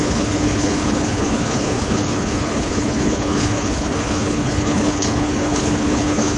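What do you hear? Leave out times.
Steady drone of a small tanker's engine under way, a low hum holding one pitch, mixed with the hiss of wind and sea.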